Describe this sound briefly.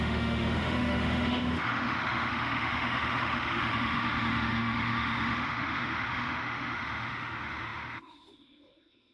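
Case 851EX backhoe loader's diesel engine running steadily as it digs and loads soil.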